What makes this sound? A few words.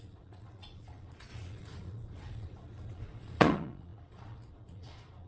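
knock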